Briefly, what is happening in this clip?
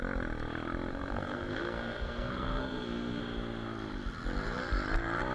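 A racing pit bike's single-cylinder four-stroke engine at high revs, heard from on board. The pitch climbs and falls again and again as the rider accelerates through the gears, shifts, and backs off for turns and jumps.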